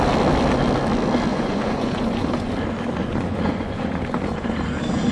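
Homemade all-wheel-drive off-road mobility scooter driving along a trail: a steady low hum from its drive together with rolling tyre noise, easing off a little in the first few seconds.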